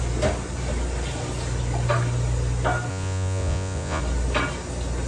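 Light clinks and knocks of kitchen utensils and containers being handled, a few scattered taps, over a steady low hum.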